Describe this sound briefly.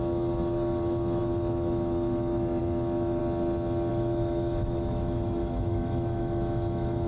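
Boeing 717's rear-mounted Rolls-Royce BR715 turbofan at high thrust during the takeoff roll, heard from a cabin seat beside the engine: a loud, steady drone with a strong hum and many steady whining tones.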